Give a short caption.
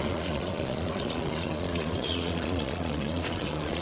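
Portable mini glassblowing furnace running, a steady rushing noise.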